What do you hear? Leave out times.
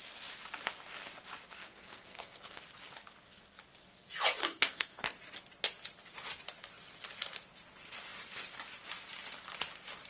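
Packing material crinkling and rustling as small objects are wrapped by hand.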